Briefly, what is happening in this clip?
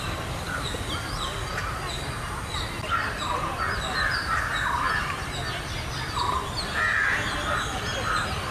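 Many short bird calls one after another from the trees, with fainter higher chirps among them, over a steady low rumble.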